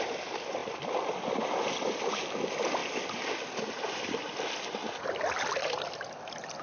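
Shallow river water splashing and trickling around hands holding an Atlantic salmon in the current as it is revived and let go.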